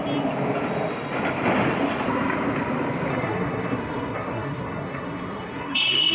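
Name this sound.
traffic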